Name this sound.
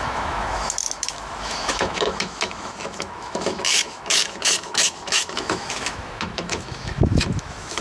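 screwdriver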